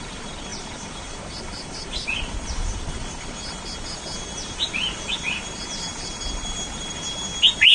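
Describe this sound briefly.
Short, bright bird calls.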